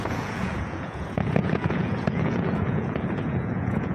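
Aerial fireworks bursting in quick succession: a continuous rumble of bursts with many sharp crackling pops, thickest in the middle.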